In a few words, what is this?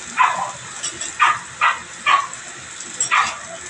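dog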